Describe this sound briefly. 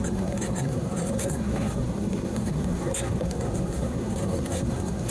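HB graphite pencil drawing straight lines on paper: faint, steady scratching, broken by a few short, sharper ticks.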